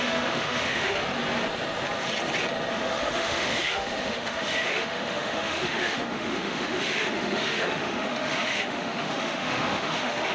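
Metal spatula scraping and tossing rice in a wok, several short strokes about a second apart, over a steady rushing noise.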